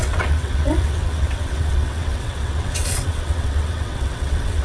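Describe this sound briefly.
A steady low rumble of kitchen background noise.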